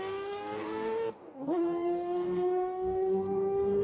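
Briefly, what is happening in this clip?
Mazda 787B's four-rotor rotary engine accelerating, a high wailing note rising steadily in pitch.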